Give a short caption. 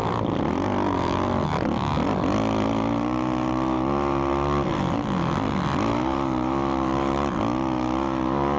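Yamaha YFZ450R quad's single-cylinder four-stroke engine, bored out to 478 cc with a DASA aftermarket exhaust, revving hard under load. Its pitch climbs and drops over and over as the rider works the throttle and gears.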